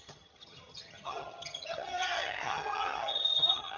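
Volleyball rally in an arena: a few sharp ball hits early on, then the crowd rising into shouts and cheers as the point is won, with a short high referee's whistle near the end.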